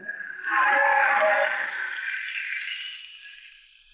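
Studio audience voices rising in a brief exclamation about half a second in, then fading away within two seconds.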